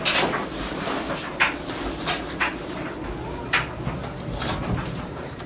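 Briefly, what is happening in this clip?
Scattered knocks, clicks and rustles from a handheld camera being moved about and handled.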